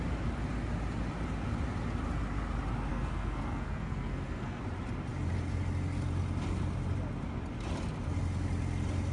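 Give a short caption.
A car driving on a paved road: steady engine hum and tyre noise.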